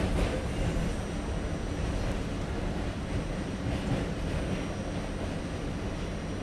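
New York City subway train of R68-series cars running at speed, heard from inside the front car: a steady low rumble of steel wheels on rail and running gear, with a faint steady high whine.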